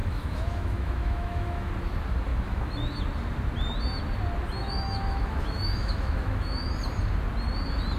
cologne, rheinauufer, at the malakow tower
sonntäglicher kaffeebetrieb, seevögel und der verkehr der rheinuferstrasse
soundmap nrw: social ambiences/ listen to the people - in & outdoor nearfield recordings